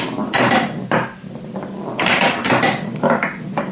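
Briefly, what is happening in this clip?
Homemade wooden pinball game in play: the ball rolls across the plywood playfield and clacks against the wooden flippers, rails and posts, with irregular sharp knocks from flipper hits and a low rolling rumble between them.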